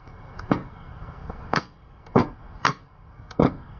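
About half a dozen sharp, irregularly spaced clicks as a 12-volt jumper lead is touched to a new AC compressor magnetic clutch coil on the bench, energizing the coil to pull the clutch plate up.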